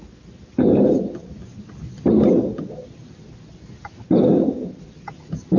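Aerial fireworks bursting in a grand finale: four dull booms roughly one and a half to two seconds apart, each dying away over about a second, heard muffled through a window.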